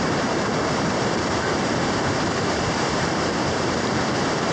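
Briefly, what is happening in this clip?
River whitewater rapids rushing loudly and steadily: one unbroken wash of churning water.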